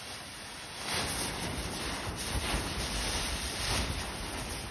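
Lit visco fuse burning through a cow-hitch fuse junction with a steady hiss, louder from about a second in as the joined fuse flares.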